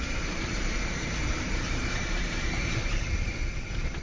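Fishing boat's engine running with a steady low rumble, a faint high steady whine above it.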